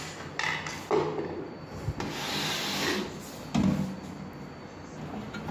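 Sheet-steel side panel of an inverter cabinet being fitted by hand: several sharp knocks of the panel against the metal cabinet, with a scraping rub of metal on metal about two seconds in.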